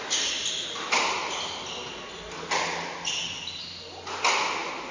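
Squash rally: the hard rubber ball is struck by the rackets and smacks the walls, about four sharp knocks one to two seconds apart. Short high squeaks from court shoes on the wooden floor come between the hits.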